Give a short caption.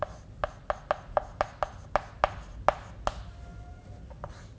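Chalk writing on a blackboard: runs of quick, sharp taps and scratches as symbols are written, with two short pauses between runs.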